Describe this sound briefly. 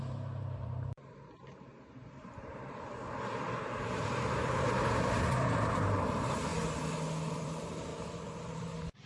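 Rally cars at full throttle climbing a hill road, passing one after another: three loud passes, each engine note rising as the car approaches and dropping in pitch as it goes by, the first the loudest.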